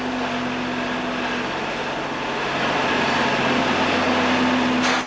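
Steady machine noise with a low hum that grows a little louder midway, then cuts off suddenly near the end.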